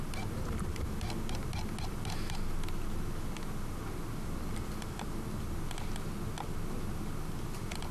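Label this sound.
computer keyboard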